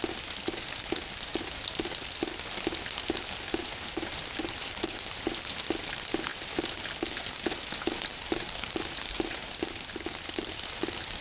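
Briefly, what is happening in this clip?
Rain pattering and crackling on a green plastic tray, a dense spray of small drop clicks.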